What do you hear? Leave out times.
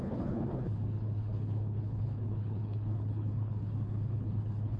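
Airbus A380 cabin noise in cruise: a steady rush of air and engine noise.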